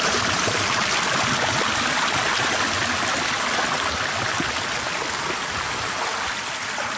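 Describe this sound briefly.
A waterfall's rushing water.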